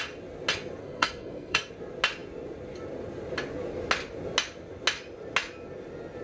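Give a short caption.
Hand hammer striking red-hot steel on an anvil while drawing out the beak of a forged hummingbird.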